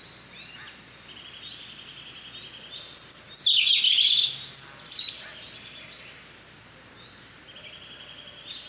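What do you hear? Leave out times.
European robin singing.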